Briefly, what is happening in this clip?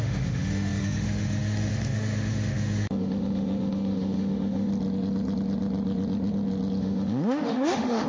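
Porsche 997 GT3 rally car's 3.6-litre flat-six idling steadily.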